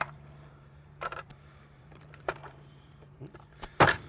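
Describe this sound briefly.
Hard baked salt crust being cracked and pulled off a roasted chicken by hand, with scattered crunching clicks.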